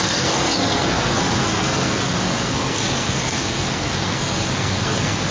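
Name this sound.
electric drill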